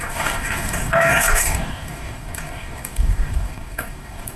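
Steel ladle clinking and scraping against a steel bowl and kadai as fried potato koftas are tipped into kadhi. The loudest clatter comes about a second in, followed by a few lighter clinks.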